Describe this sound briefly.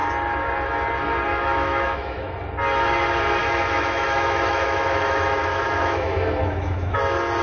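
Amtrak GE P42DC locomotive's horn sounding a series of long blasts with short breaks for a grade crossing as the train approaches.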